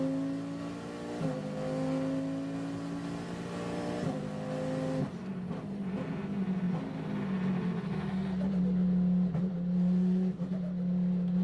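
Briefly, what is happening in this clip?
Onboard sound of a KTM X-Bow GTX race car's turbocharged Audi five-cylinder engine, driven hard. The pitch climbs under throttle and drops sharply at each gear change.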